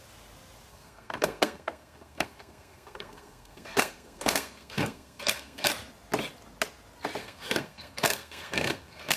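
Sharp clicks and knocks as a moped's plastic side panel is pressed and tapped into place: a few from about a second in, then a steady run of about two a second.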